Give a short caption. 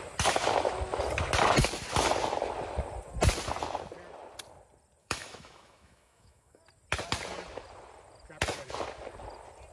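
Shotgun fired at clay targets in pairs.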